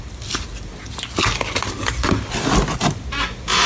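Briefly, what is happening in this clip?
Hands kneading thick orange slime in a plastic tub, a soft squishing with faint small clicks.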